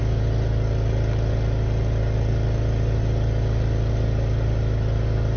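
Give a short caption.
Drain jetter's engine running steadily at a constant pitch while it pumps water through the jetting hose into a blocked drain.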